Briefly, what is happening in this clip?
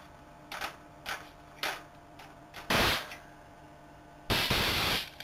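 High-voltage arcing from a rig of microwave-oven transformers as a probe is held against the internals of a waterlogged photocopier.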